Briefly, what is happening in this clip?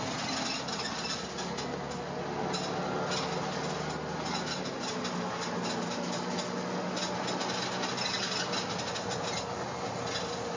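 Interior ride noise of a Heuliez GX417 articulated city bus under way: a steady engine and drivetrain rumble with a hum whose pitch rises and falls as the bus speeds up and slows. Frequent light clicks and rattles from the bus body and fittings run through it.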